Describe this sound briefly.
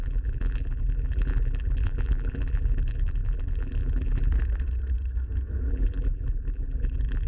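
Mountain bike being ridden, heard through an action camera's microphone: a steady low rumble of wind and rolling noise, with frequent small knocks and rattles from the bike over rough ground.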